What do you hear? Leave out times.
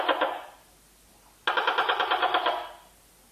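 Tokay gecko calling.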